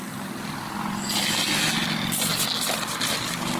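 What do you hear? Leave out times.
Small electric RC model plane landing on grass: a steady low hum of its brushless motor and propeller.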